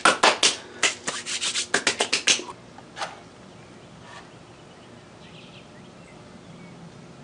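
Hands slapping and brushing together to knock off moulding sand: a quick run of a dozen or so sharp slaps over about two and a half seconds, with one more a moment later. After that only faint background.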